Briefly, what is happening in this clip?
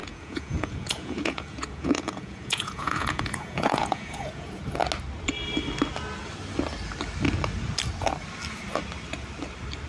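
Meenakshi-brand slate pencils being bitten and chewed close to a microphone.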